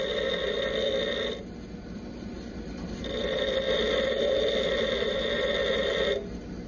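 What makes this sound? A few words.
bench grinder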